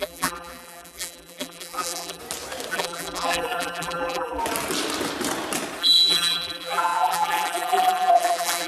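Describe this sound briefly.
Basketball game in a gym hall.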